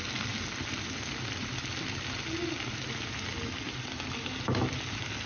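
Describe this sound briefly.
Pieces of liver frying in oil in a nonstick pan.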